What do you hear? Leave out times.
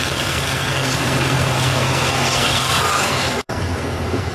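A stream of water pours into an aluminium pressure cooker holding vegetables, rice and lentils, splashing into the frothy liquid. The rushing sound rises in pitch as the pot fills and breaks off at a few cuts.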